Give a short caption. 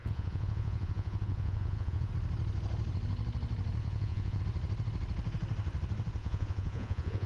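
KTM 1290 Super Duke R's V-twin engine idling steadily, a rapid even low pulsing.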